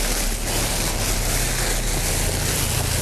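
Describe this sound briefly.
Plastic sacks rustling and crinkling as they are handled: a woven plastic sack and black plastic bags pulled about and rummaged through, a steady run of crackles.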